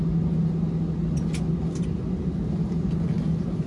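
Steady low droning hum of an Airbus A320-200 airliner heard from inside the passenger cabin just after landing. A couple of faint clicks sound about one and a half seconds in.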